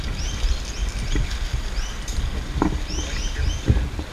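Small birds chirping over and over in short, high calls. Underneath are low rumbling and a few faint clicks from the climber's rope and gear being handled close to the microphone.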